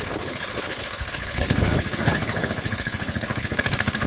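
Small water-pump engine running steadily with an even, rapid thumping beat.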